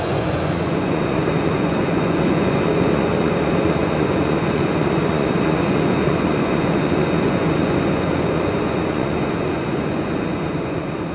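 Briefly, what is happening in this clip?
Train running past at close range.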